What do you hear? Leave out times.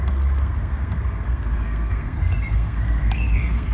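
Birds chirping in short calls, with scattered sharp clicks and a steady low rumble underneath.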